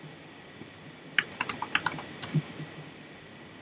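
A quick run of faint computer keyboard keystrokes, about nine clicks within a second near the middle, as a file name is typed into a text field.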